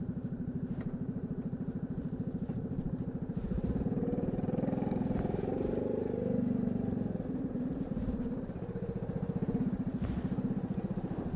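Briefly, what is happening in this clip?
Honda C70's small single-cylinder four-stroke engine running through its banana-style exhaust.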